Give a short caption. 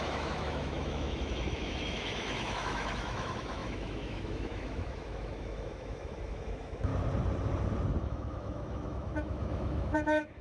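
A Class 153 diesel railcar pulling away.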